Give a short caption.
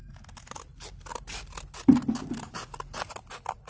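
Scissors cutting a strip of sandpaper.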